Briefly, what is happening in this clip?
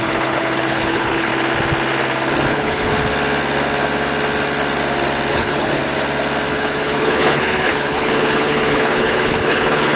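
Caterpillar compact track loader's diesel engine running steadily, with its hydraulics driving a snow-clearing attachment down into a snowbank.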